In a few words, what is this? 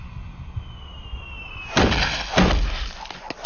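crash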